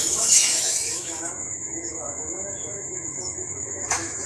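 Spatula moving hot oil around a steel wok, a hissing swish that stops about one and a half seconds in. A steady high insect trill runs underneath throughout, and there is a single knock near the end.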